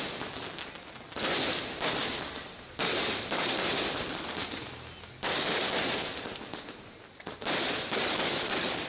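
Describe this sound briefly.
Fireworks going off.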